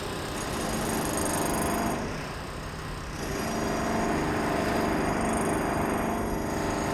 Knokke-Heist, Belgique - Construction site
Very heavy works in a construction site. All the coast is concreted. Nearly all buildings, coming from the seventies, have the same problems. This explains there's a lot of renovation works in the same time.
Knokke-Heist, Belgium, 15 November 2018